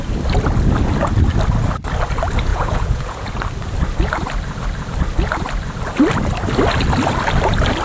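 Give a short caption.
Wind buffeting the microphone over splashing, lapping water, with many small sharp splashes throughout.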